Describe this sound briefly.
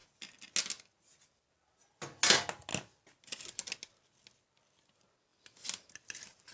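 Irregular clicks, knocks and short rattles of an LCD monitor's circuit boards and sheet-metal chassis being handled and taken apart by hand, with quiet gaps between.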